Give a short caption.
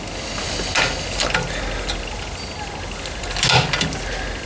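Ratchet of a torque wrench clicking in short irregular runs as the brake caliper bracket bolts are tightened to torque, with metal clinks of the wrench and socket being handled.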